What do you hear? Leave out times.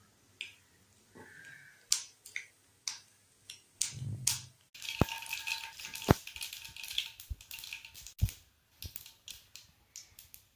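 Mustard seeds popping in hot oil in a kadai: scattered sharp pops throughout.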